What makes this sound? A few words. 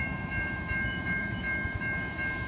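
train wheels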